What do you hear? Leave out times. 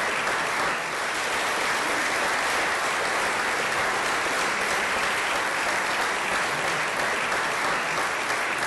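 Audience applauding.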